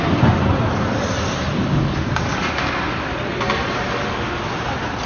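Ice hockey play in an indoor rink, heard from the stands: a steady echoing haze of skates and sticks on the ice, with a few sharp knocks of stick, puck or boards, the loudest about half a second in.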